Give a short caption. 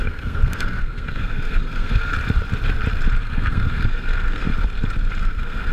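Trek mountain bike ridden on a dirt trail, heard from a chest-mounted camera: steady, loud wind buffeting on the microphone over the rumble of the tyres, with a constant high-pitched hum.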